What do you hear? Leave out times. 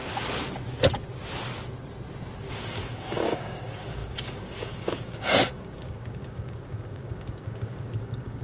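Cabin sound of a hybrid car moving off from the kerb.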